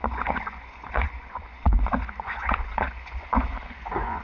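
Water splashing and slapping against a surfboard as it is paddled prone through small swells, in irregular splashes over a low rumble, the loudest a little past one and a half seconds in.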